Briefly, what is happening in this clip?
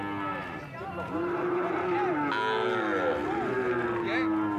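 Young cattle mooing.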